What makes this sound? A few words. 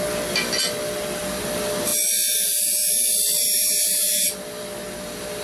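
deburring wheel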